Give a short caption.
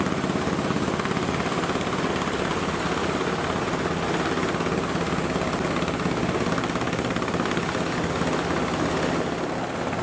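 Sikorsky S-92 helicopter hovering close overhead: a steady, loud rotor beat over the whine of its twin turboshaft engines.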